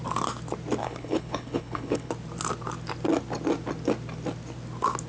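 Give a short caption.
Close-miked biting and chewing of crispy fried chicken wing drumettes: the fried coating crunches in many short, irregular bites.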